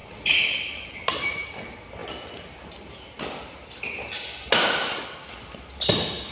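Badminton rackets striking the shuttlecock in a fast doubles rally: about six sharp hits roughly a second apart, each ringing briefly in the hall.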